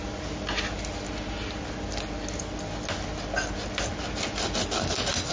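Chef's knife slicing into the skin and flesh of a whole tilapia on a wooden cutting board: faint, scattered clicks and scraping, coming thicker and faster near the end.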